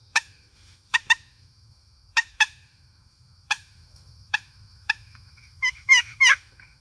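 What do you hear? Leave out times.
Long box turkey call of mineralized green poplar with a walnut paddle, played upside down: a series of sharp single clucks.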